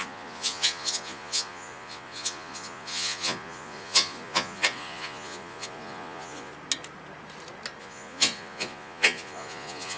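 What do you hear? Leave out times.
Irregular sharp metallic clicks and clinks of a ratchet wrench working the 12 mm front brake caliper bolts loose.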